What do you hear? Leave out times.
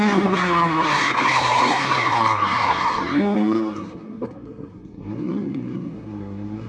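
Nissan Silvia S14's SR20 four-cylinder engine, heard from inside the cabin, held at high revs through drifts, the revs dipping and climbing back several times, with the tyres sliding.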